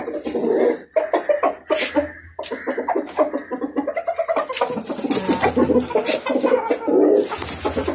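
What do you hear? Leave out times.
Aseel chickens, roosters and hens, clucking continuously, with sharp clicks and knocks now and then.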